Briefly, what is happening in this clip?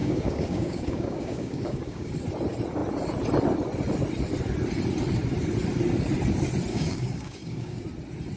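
Diesel locomotive hauling a container freight train approaches and passes close by.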